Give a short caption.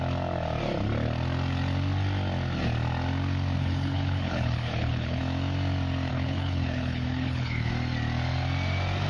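Quad bike engine revved again and again, its pitch rising and falling, as the machine is worked through deep mud and water.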